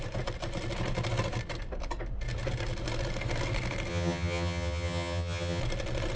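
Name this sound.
sewing machine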